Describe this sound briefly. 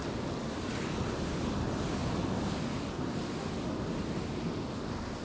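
Ocean surf breaking on a beach, with wind buffeting the microphone.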